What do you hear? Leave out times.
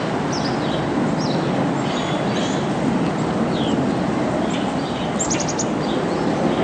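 Birds chirping in many short, repeated calls over the low, steady rumble of PCC streetcars running on the track.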